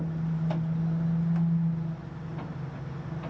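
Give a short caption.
Turntable turning a steam locomotive: a steady machine hum that stops and starts a few times.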